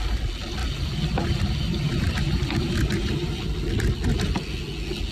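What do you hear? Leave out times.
Cervelo Aspero gravel bike on 47 mm tyres riding fast down a dirt singletrack: a steady rush of air and tyre noise, with many short clacks and rattles as the bike goes over bumps and roots.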